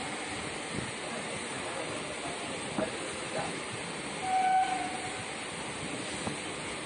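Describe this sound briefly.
Electric suburban local train running, heard from inside the coach by an open window: a steady rumble and rush of air.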